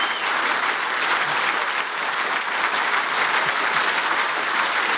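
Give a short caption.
Large audience clapping hard and without a break, a steady, sustained applause, kept up to drive a clap-controlled game in which louder clapping makes the bird fly higher.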